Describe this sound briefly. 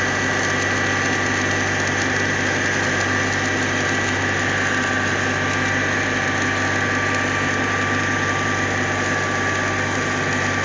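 Stick-welding arc crackling and sizzling steadily as a rod is run along a steel elbow-to-pipe joint, over a constant machine hum.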